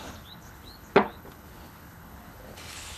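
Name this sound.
waterfall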